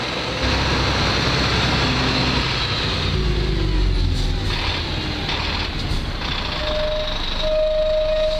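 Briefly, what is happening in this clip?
Diesel engine of a Volvo fire engine running as the truck pulls out and drives off.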